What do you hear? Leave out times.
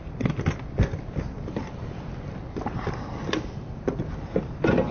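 Handling noise: rustling of a soft luggage bag with scattered knocks and clicks.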